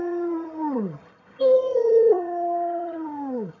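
Wolf howling: two long howls, each held steady and then falling in pitch as it dies away. The first trails off about a second in, and the second starts higher and ends near the end.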